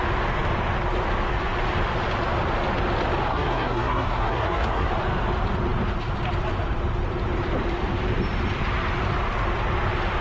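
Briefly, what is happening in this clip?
Steady rumble of wind on an action camera's microphone while riding a bicycle, mixed with tyre noise on asphalt and a constant low hum.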